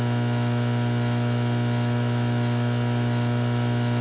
Ventilation System, Depew Place.
United States, 20 January 2022, ~23:00